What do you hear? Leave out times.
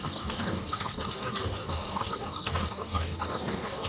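Chicken and potato curry simmering in a pan, a steady hiss of small popping bubbles.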